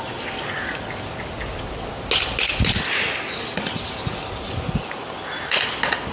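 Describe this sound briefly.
A horse's hooves on a sand arena under a rider, heard as a few short clusters of sharp knocks, with crows cawing in the background.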